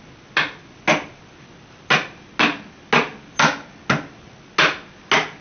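About nine sharp knocks from a hand striking the wooden top of a chrome wire cart to seat it down onto the posts, in uneven pairs roughly half a second apart.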